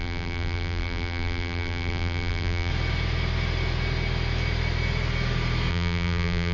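Semi-truck's diesel engine idling steadily, an even low hum with no change in speed.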